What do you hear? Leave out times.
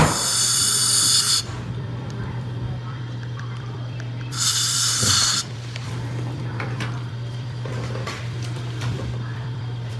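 High-speed dental drill whining during a crown preparation.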